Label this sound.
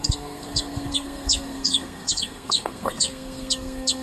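bird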